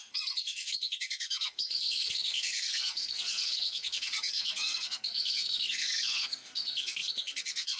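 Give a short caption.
Many whistling ducks calling at once: a dense, unbroken chorus of overlapping high whistles.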